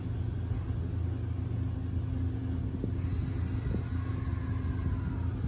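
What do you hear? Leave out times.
E261 series Saphir Odoriko express train standing at the platform with a steady low rumble and hum from its on-board equipment.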